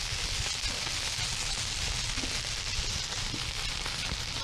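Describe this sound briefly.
Cured, dried caplin sizzling on the hot top of a wood-burning tent stove.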